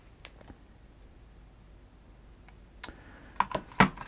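Light clicks and knocks of a plastic multiway extension adaptor and its flex being handled and moved on a mat: a few faint ones about half a second in, then a cluster near the end.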